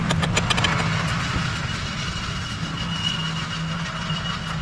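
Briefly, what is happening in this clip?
A small engine running steadily.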